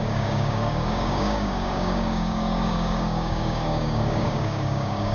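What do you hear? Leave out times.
Polaris RZR 900 side-by-side's twin-cylinder engine running under load, heard from inside the cab, its pitch rising and falling as the throttle comes on and off.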